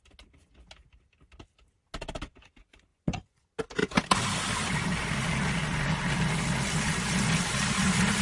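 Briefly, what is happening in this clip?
Countertop food processor motor running as it minces peeled garlic cloves and blends them with oil poured in through the feed tube.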